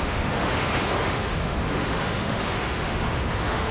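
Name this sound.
lava lake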